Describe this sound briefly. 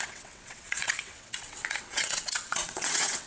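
Handling noise from a metal safety razor, its plastic case and a plastic blade pack: scattered small clicks and taps with a few longer rustling scrapes.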